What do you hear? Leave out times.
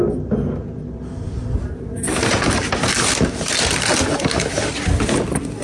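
Paper shopping sack rustling and crinkling as it is handled.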